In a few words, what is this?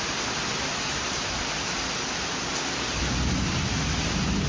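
thunderstorm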